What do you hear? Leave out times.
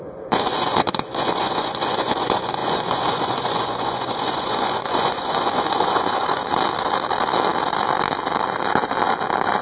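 A Harbor Freight Easy-Flux 125 flux-core welder running .030-inch wire on thin stainless steel exhaust pipe.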